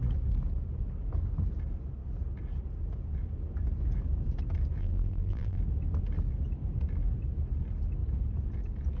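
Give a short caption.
Car cabin road noise: a steady low rumble of tyres on wet pavement, with scattered light ticks of rain on the car.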